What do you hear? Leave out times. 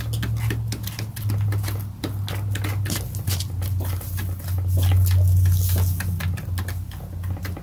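Hens pecking crumbles from a plastic feeder tray: a quick, irregular patter of beak taps and clicks.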